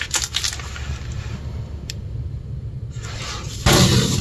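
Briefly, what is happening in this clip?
Packaging being handled and opened: crinkling and tearing rustles with several sharp clicks.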